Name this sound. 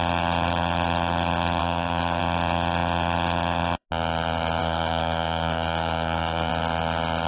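hum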